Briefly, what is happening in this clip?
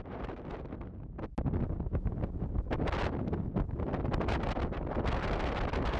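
Strong wind buffeting the camera microphone in gusts.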